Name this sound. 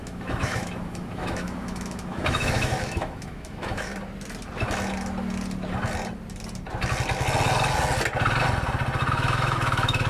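motorcycle engine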